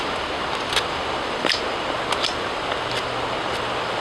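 A puukko knife shaving the point of a wooden tent stake: about six short, crisp slicing strokes, irregularly spaced, the loudest near the middle.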